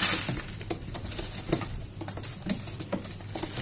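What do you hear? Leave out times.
Pigeons in a wooden nest box, with scattered scratching and tapping on the wood as the birds are handled and shuffle about.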